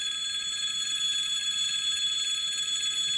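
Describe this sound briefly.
Level-crossing warning bell ringing steadily, a continuous electric ringing.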